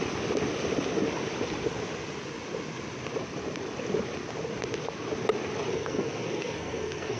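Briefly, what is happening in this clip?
Steady rainfall, with a few sharp taps scattered through it.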